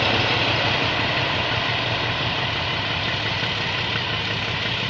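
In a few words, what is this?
diesel locomotive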